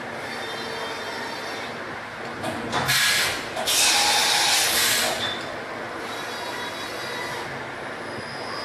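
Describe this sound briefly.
CNC vertical machining centre milling an ergal aluminium part under flood coolant.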